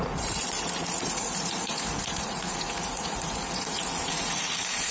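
Cut pointed gourd pieces tipped into hot oil in a wok, the oil sizzling with scattered crackles. The sizzle starts suddenly about half a second in and grows louder near the end.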